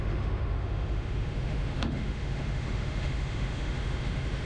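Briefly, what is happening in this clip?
Tow truck engine idling steadily, with a few short clicks over it.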